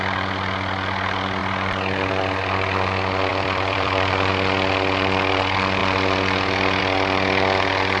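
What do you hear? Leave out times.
Helicopter approaching, its rotor and engine drone growing steadily louder as it closes in overhead.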